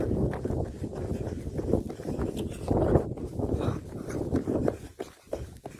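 Footsteps of a person running on the ground, thudding unevenly, with low rumbling wind and handling noise on the phone's microphone.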